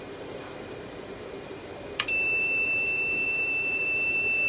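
Multimeter continuity beeper: quiet for about two seconds, then a click and a steady high beep that holds on. The beep signals that the temperature controller's output relay has closed its contacts as the controller calls for heat.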